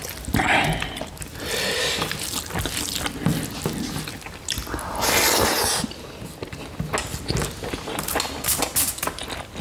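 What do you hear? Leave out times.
Close-miked eating: wet chewing and quick mouth smacks as a man eats rice and pork curry by hand, in a dense run of short clicks with a few louder bursts.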